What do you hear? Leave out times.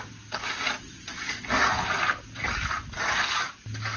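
Steel plastering trowel scraping and smoothing wet cement render on a block wall in repeated strokes.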